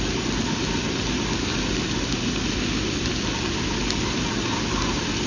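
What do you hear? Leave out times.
Steady low hiss with a faint hum: salmon and vegetables beginning to sizzle in a Saladmaster stainless-steel pot.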